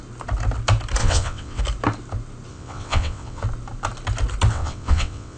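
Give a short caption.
Typing on a computer keyboard.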